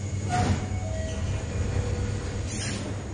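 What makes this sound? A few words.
rumble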